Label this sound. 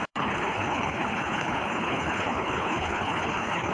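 water flow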